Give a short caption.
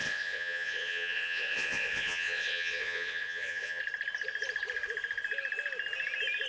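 Many birds chirping and calling, with repeated short lower calls, over a steady high-pitched tone.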